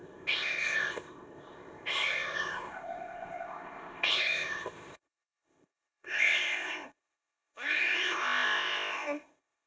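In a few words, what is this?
cat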